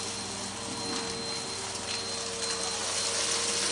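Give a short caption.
Bissell upright vacuum cleaner running with a steady motor whine and hiss, its brush roll, on a freshly replaced belt, pulling up lint and grit from a heavily soiled carpet. Scattered crackles and ticks come as debris is sucked in.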